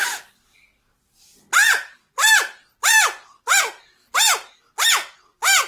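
Homemade puppeteer's whistle (a stiff paper reed held between two ice-cream sticks with rubber bands) blown in short, buzzy squawks, each rising and falling in pitch. One squawk comes just after the start; after a pause of about a second and a half, a steady run follows at about one every two-thirds of a second. The player is making the whistle 'say' the letters ABCD.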